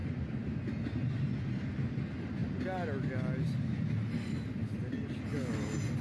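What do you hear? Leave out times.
Double-stack intermodal freight train rolling past, the loaded container well cars rumbling and clattering steadily over the rails.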